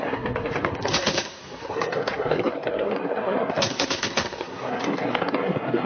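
Machine gun firing in long rapid bursts, with a short lull about one and a half seconds in.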